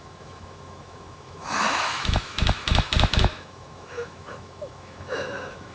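A person's sharp gasp, then about five quick, forceful breaths in a row, followed by faint breathing.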